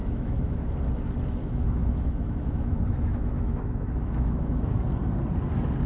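Fishing boat's engine running steadily, a low even rumble with some wind and water noise over it.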